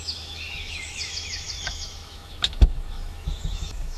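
Woodland birds singing in short repeated trilled phrases over a low steady rumble, with a few sharp clicks, the loudest about two and a half seconds in and another near the end.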